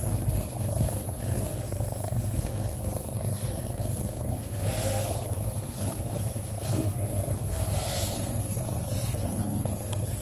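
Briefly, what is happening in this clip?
White long-haired cat purring steadily and softly while its head is stroked.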